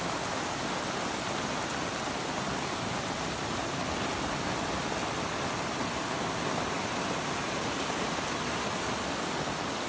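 Heavy downpour together with floodwater rushing along a street, heard as a steady, loud rushing hiss that does not let up.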